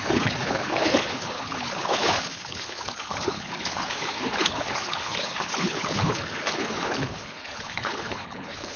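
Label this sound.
water splashing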